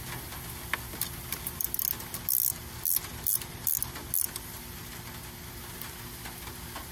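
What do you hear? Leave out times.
Sharp metallic clicks and taps of a 10 mm wrench working the nut on a car battery's hold-down bracket. They come in two bursts of quick clicks with scattered single clicks between, over a faint steady hum.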